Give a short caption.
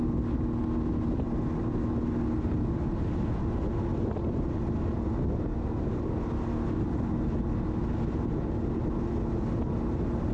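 Sea-Doo personal watercraft running at cruising speed, its engine and jet drive a steady rumble mixed with rushing water and wind buffeting the microphone.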